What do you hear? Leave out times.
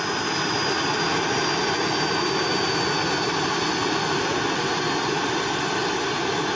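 Model gas-turbine engine of a radio-controlled Mi-24 Hind helicopter running, a steady rushing roar with a high whine that slowly drops in pitch.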